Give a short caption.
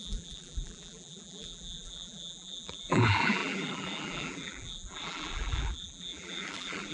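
Shotgun blasts.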